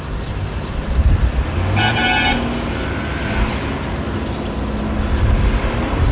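Outdoor ambience with a steady low rumble, and one short, steady toot about one and a half seconds in.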